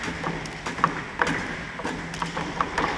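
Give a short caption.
Step team stepping: sharp stomps and hand claps on the stage floor at an irregular pace, over crowd noise and voices.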